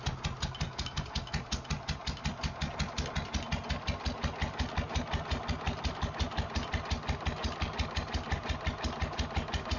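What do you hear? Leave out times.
GM 1-71 single-cylinder two-stroke diesel engine idling, with a steady, even beat of firing pulses.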